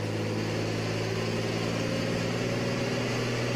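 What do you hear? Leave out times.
Chevy S-10 pickup running on a chassis dyno, its drive wheels spinning the rollers during a dyno pull.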